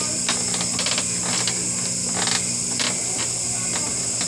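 Homemade barbell clicking and clacking as it is lifted: the metal bar knocks against its weights, about seven sharp clicks, some in a quick cluster, over a steady high hiss.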